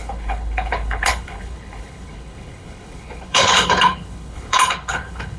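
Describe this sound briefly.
A wrench and brass nipple on the steel pressure tank of a household pump station.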